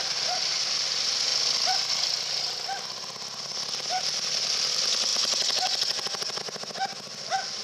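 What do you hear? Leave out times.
Motorcycles riding one after another through a shallow ford: the hiss and splash of spray rises and falls as each bike crosses, with engine noise low underneath.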